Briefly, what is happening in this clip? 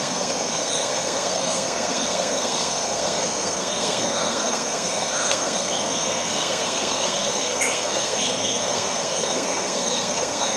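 Steady high-pitched insect chorus.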